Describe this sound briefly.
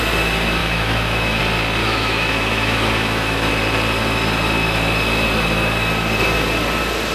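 Large-scale RC model of a Boeing-Vertol CH-47 Chinook helicopter with its tandem rotors turning, giving a steady high whine over a low hum.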